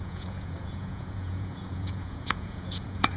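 A tennis ball bouncing on a hard court and then struck with a racquet on a backhand: two sharp knocks about three-quarters of a second apart, the hit louder than the bounce, over a steady low rumble.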